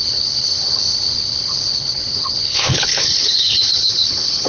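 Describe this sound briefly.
Steady insect chorus, two continuous high-pitched drones.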